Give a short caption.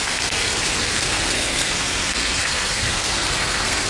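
Steady rain falling, an even hiss with scattered individual drops ticking through it.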